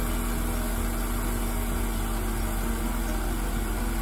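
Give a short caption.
Bucket truck's engine idling steadily, with a constant hum over a low drone.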